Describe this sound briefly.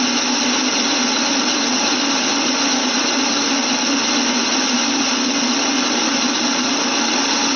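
Metal lathe spindle running while a 3 mm parting-off tool cuts into a spinning workpiece: a steady machining sound with no chatter, the spindle bearings having just been re-adjusted to cure the chatter.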